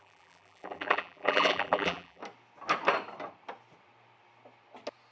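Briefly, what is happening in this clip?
Wooden baseball bat rubbed and scraped against the jaws of a bench vise as it is set in place.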